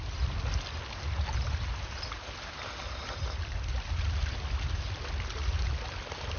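Wind rumbling on the microphone over the wash of small sea waves against shore rocks. Faint eating sounds, with a noodle slurp about the middle.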